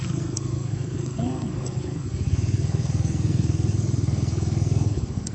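A motor engine running steadily, growing louder about halfway through, then dropping off sharply shortly before the end, with a few faint clicks.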